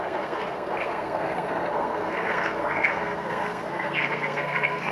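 Steady riding noise of a RadRover fat-tyre electric bike on a dirt and gravel trail, mostly its tyres rolling over the ground.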